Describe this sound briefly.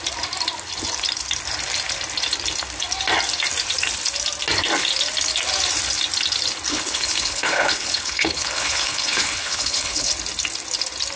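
Banana halves sizzling in hot oil in a wok, with sharp clicks and scrapes of a metal spatula against the pan.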